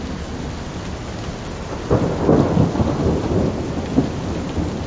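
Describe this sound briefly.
Heavy rain falling steadily, with thunder.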